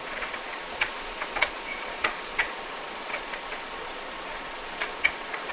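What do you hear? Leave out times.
Raindrops ticking irregularly against a window and its sill in a windstorm. They come faint and scattered.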